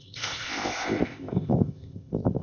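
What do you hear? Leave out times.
Cast net thrown into shallow floodwater.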